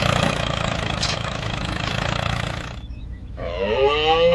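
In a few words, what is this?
engine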